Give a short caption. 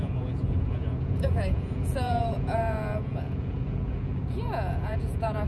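Steady road and engine rumble inside the cabin of a car driving at highway speed.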